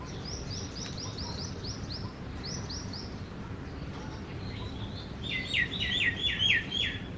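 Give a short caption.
High chirping trills from the small animals at a feeding spot, Indian palm squirrels and babblers: short runs of quick, evenly spaced notes repeated in bursts.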